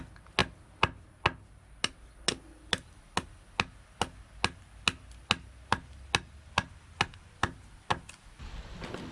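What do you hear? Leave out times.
A large knife chopping down the sides of a birch spoon blank held upright.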